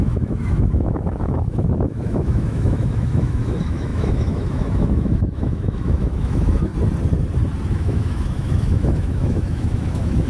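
Steady low rumble of riding a motorcycle taxi through traffic: the bike's engine and road noise, with wind on the microphone.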